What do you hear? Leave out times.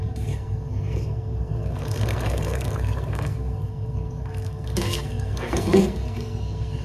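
Parboiled rice being scooped out of a pot of hot water with a steel wire skimmer into a plastic mesh strainer: water draining and dripping back into the pot, with a few knocks of the skimmer against the metal pot.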